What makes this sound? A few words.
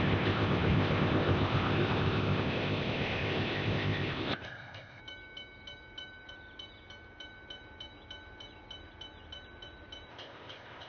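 freight train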